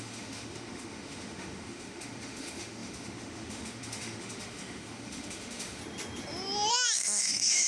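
Seven-month-old baby babbling in a high, wavering voice for about two seconds near the end, happy sounds rather than crying. Before that there is only a steady background noise.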